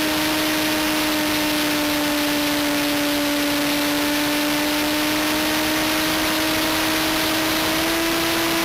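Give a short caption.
Radio-controlled model aircraft's motor and propeller whining loudly close to the onboard camera, one steady pitch over a hiss.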